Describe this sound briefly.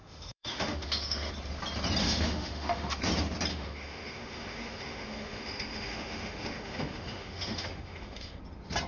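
Empty aluminium drink cans and plastic bottles clinking and clattering against each other and the plastic bins as they are tipped out of bags and sorted by hand, in irregular knocks throughout.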